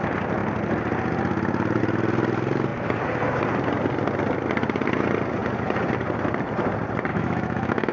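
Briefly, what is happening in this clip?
Racing lawn mower engines running hard on a dirt track, the pitch rising and falling as the mowers speed up and slow for the turns. Frequent sharp clicks and knocks sound over the engines.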